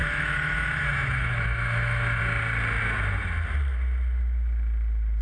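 BMW 318is rally car's engine heard from on board, falling in pitch as the car comes off the power, then settling to a low steady idle about three and a half seconds in as the car stops. The road and wind rush fades at the same time.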